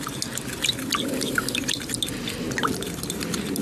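White vinegar with red food colouring stirred with a stick in a small glass pot: scattered light ticks and small liquid sounds.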